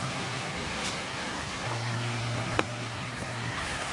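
Steady outdoor ambience: an even wash of noise with a low, steady hum underneath and a couple of faint ticks.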